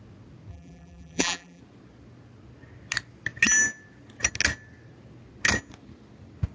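Zippo Armor lighter's metal lid being snapped shut and flicked open again. It makes a string of sharp clicks, a couple of them with a brief ringing metallic ping. Near the end comes a short rough rasp as the flint wheel is struck and the wick relights.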